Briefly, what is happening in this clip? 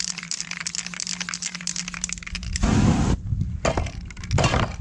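Aerosol spray-paint can sprayed onto paper in strokes, a crackly, spitting hiss.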